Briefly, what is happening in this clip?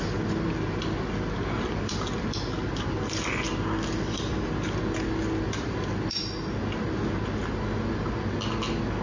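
Close-miked eating of spicy stir-fried prawns: shells cracking and crackling under the fingers and teeth, with wet chewing and scattered sharp clicks, over a steady low hum.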